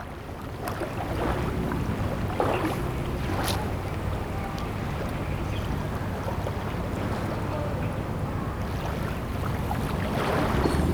Small fishing port, Birds singing, Sound wave
Zoom H2n MS+XY